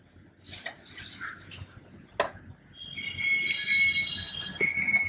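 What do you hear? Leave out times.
Scattered clicks, knocks and rustles of a crimping tool, a network cable and its freshly crimped RJ45 plug being handled.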